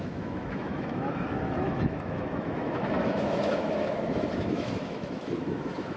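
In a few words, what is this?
roller coaster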